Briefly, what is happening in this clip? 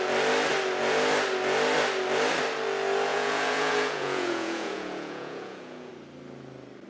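2006 Mustang GT's 4.6-litre V8 with long-tube headers and straight pipes, revving hard through a burnout.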